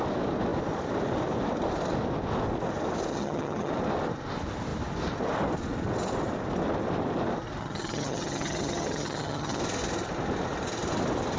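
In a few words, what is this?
mini bike engine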